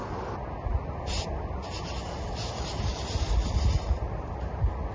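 Dry rice grains poured from a wooden bowl into a pot of water, a rustling hiss lasting a few seconds, with a sharp click near the end.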